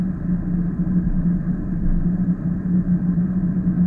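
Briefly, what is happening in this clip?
Steady low hum and rumble of an e-bike being ridden along a street, picked up by a camera mounted on the bike.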